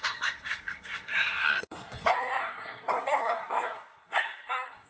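Dogs barking in short, separate barks, about five of them, starting about two seconds in. They are barking at dogs shown on a television. Before that there is a quick run of short clicks.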